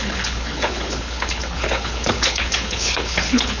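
Scattered clicks and knocks of a microphone being handled and plugged in, over a steady low electrical hum from the PA.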